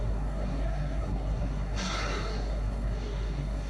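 A man breathing heavily through the mouth, with two audible breaths about two seconds apart, over a steady low hum.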